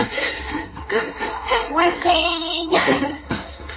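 A woman chuckling and making short playful vocal sounds, with one drawn-out held note a little after two seconds in.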